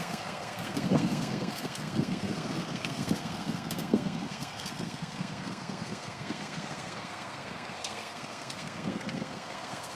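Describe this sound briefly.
Diesel engines of two vintage tractors working, a Massey Ferguson 35X mowing and a Fordson Super Dexta pulling a hay spreader, running steadily.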